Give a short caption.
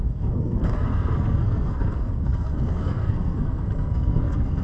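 Mountain bike descending a dirt trail at speed: wind rushing over the camera microphone, with tyres rolling on loose dirt and gravel and the bike rattling over the bumps.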